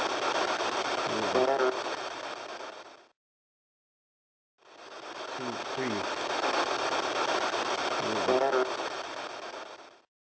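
Hissy audio-recorder playback of faint voices counting, buried in heavy steady hiss. The segment plays twice, with a sudden cut to silence of about a second and a half between. The investigators take one faint voice in it for an EVP saying "four" after a man counts "one, two, three".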